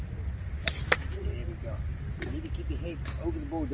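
Golf iron striking a ball off an artificial-turf practice mat: one sharp click about a second in, with a couple of fainter clicks after it.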